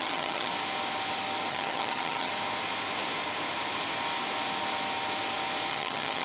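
Steady fan hum of a Stratasys Fortus 250 3D printer, with two steady tones in it, and a few faint ticks as a screwdriver tightens the screws on the extrusion head.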